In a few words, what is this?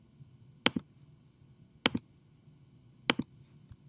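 computer mouse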